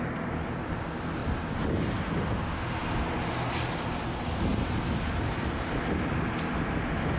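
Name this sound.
engine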